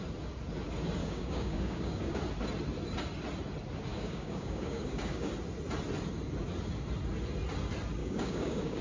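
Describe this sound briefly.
R68 subway train departing and running past on a steel elevated structure: a heavy rumble with the wheels clicking rapidly over the rail joints.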